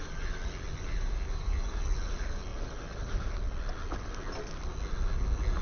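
An electric bike being ridden along: a steady low rumble of wind buffeting the microphone and tyres running on the ground.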